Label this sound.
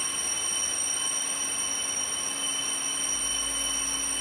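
tone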